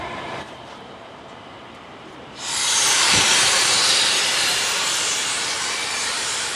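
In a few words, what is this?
steam locomotive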